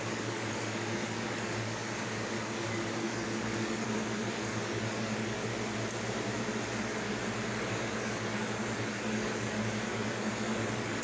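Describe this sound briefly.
Steady low hum with hiss, like a fan running, unchanging throughout.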